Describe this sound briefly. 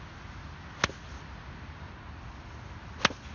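Golf iron striking range balls off a hitting mat.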